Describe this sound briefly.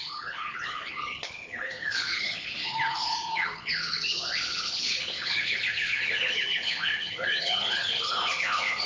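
Many caged songbirds singing at once: a dense, unbroken chorus of fast chirps, trills and squawks.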